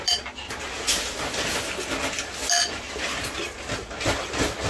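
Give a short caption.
Cutlery clinking and scraping against bowls and dishes at a meal, with scattered sharp knocks.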